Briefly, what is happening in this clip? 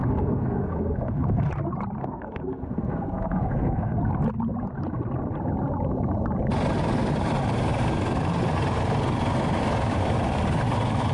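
Muffled underwater rumble of sea water heard through a submerged camera.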